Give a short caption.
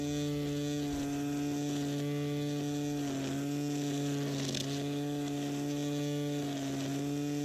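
Greenworks 40V cordless string trimmer running at speed, a steady electric motor whine with the spinning line.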